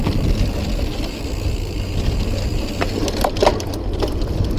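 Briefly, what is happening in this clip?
Mountain bike riding fast down a dirt singletrack: a steady rumble of wind on the microphone and tyres rolling over dirt, with scattered clicks and rattles from the bike over bumps.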